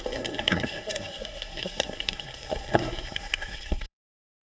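Underwater sound of water moving and bubbling around a snorkeler's camera, with a low rumble and scattered sharp clicks. It cuts off abruptly about four seconds in.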